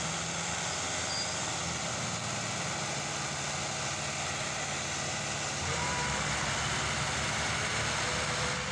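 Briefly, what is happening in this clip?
Diesel engines of a Fiat 480 and a Fiat 640 tractor running hard under load, pulling a loaded sugarcane trolley together. The engine note dips and climbs a few times.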